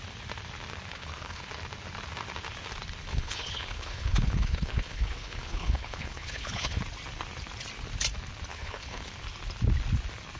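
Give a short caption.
Steady hiss and patter of water, like rain falling on the flooded field and the channel.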